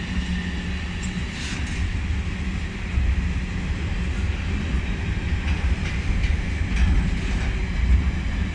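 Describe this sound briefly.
Container wagons of a long freight train rolling past: a steady rumble of steel wheels on rail with an irregular clickety-clack of clicks and knocks as the bogies pass.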